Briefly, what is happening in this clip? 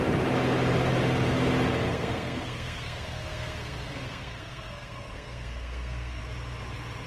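JR East GV-E400 electric-drive diesel railcar running during shunting moves: a steady diesel engine hum.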